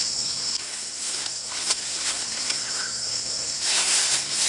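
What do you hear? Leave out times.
A steady, high-pitched drone of insects.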